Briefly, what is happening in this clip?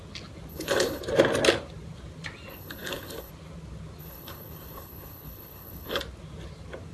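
Hands working on a skateboard on asphalt.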